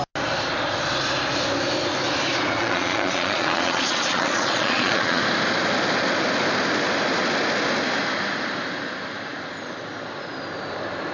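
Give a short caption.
Twin model jet turbines of a scale SR-71 Blackbird RC model running at high power through takeoff and climb.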